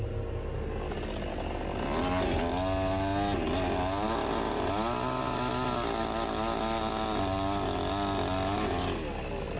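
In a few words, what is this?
chainsaw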